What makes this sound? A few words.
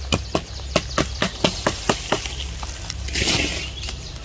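strikes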